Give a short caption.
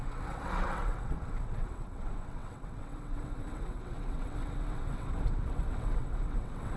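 Steady road and engine noise heard from inside a moving car, with a strong deep rumble.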